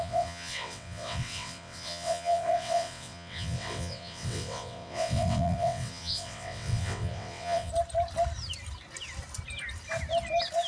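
Cow being milked by hand into a steel bucket: short squirts of milk and handling noises, with birds calling around. One bird repeats quick runs of three or four low notes several times, and small chirps come in between. A low rumble is heard about halfway through.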